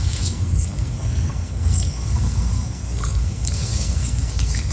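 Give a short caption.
Low steady wind rumble on the microphone, with faint short high chirps from insects and a few brief soft rustles.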